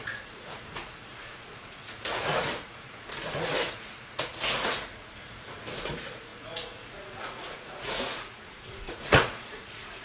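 Cardboard shipping case of card boxes being opened and handled: a run of scraping, rustling swishes of cardboard, then a sharp knock just before the end.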